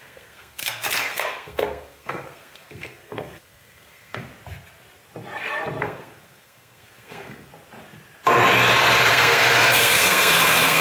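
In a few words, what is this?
table saw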